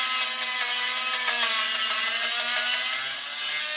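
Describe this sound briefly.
Makita die grinder with a pink abrasive stone running against the inside of a Honda Bros 150's rear brake drum as the wheel turns, grinding away the worn drum's lip so oversize brake shoes will fit.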